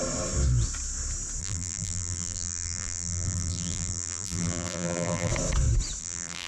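Wild Asian elephant rumbling low, once just before a second in and again for over a second from about four and a half seconds in, with two sharp thuds close together near six seconds.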